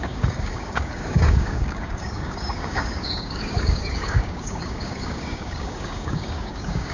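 Footsteps on a wooden boardwalk, irregular thuds, over a steady wash of a shallow woodland stream. A short, rapid high bird trill comes about halfway through.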